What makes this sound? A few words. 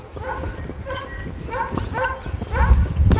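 dog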